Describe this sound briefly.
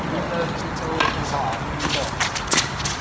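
Tennis ball being struck by racquets and bouncing on a hard court during a doubles rally: a few sharp separate pops.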